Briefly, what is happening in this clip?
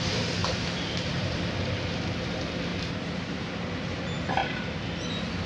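Food frying in a steel wok over a gas burner, sizzling steadily while a metal ladle stirs and scrapes, with an occasional clink of the ladle on the wok.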